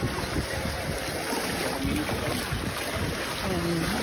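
Wind buffeting the microphone in uneven gusts, over the wash of small lake waves running up onto the sand.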